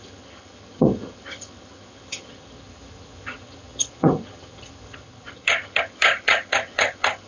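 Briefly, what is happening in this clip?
A fork pricking dough pressed into a glass pie dish.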